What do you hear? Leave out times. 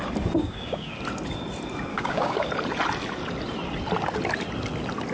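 Kayak paddle strokes in calm water, blades dipping and dripping at an irregular pace, with occasional sharp clicks and knocks.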